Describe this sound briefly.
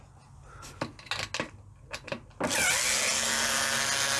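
Power drill-driver with a Torx T15 bit running steadily in two runs, backing screws out of the dishwasher's lower front panel.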